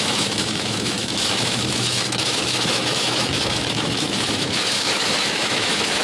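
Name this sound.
rain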